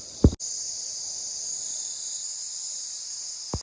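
Steady high-pitched chirring of an insect chorus. A short sharp thump comes about half a second in, and a brief click comes near the end.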